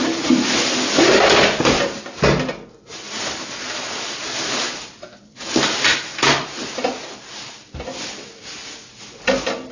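Thin plastic bag crinkling as a stainless-steel deep fryer is pulled out of it, with several sharp knocks as the fryer and its metal parts are handled and set down.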